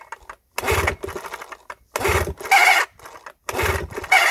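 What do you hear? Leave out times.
A 1976 Evinrude 6 hp two-stroke outboard being cranked over by hand with its spark plugs out and a compression gauge in the lower cylinder.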